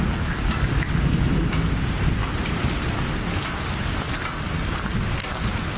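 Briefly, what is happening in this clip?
Very heavy rain pouring down, a dense, steady hiss of rain hitting the ground and surroundings.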